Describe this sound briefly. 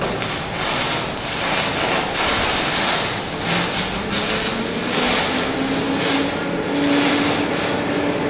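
TIG welding arc on thin sheet metal.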